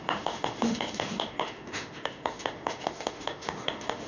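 Small dogs' claws clicking on a wooden deck as they hop about on their hind legs: a quick, uneven run of sharp taps, about four or five a second.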